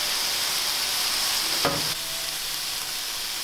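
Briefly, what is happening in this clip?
Pork mince and onion sizzling steadily in a hot frying pan over a gas burner.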